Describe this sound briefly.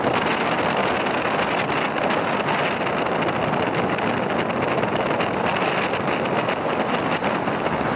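Steady road noise inside a moving car.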